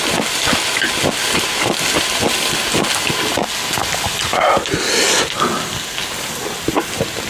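Pork neck steaks sizzling on a hot griddle pan: a steady frying hiss with irregular sharp pops and clicks.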